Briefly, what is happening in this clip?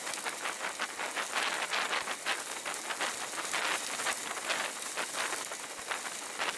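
Bicycle tyres rolling over loose gravel: a continuous dense crackle of small stones under the wheels, rising and falling slightly in level.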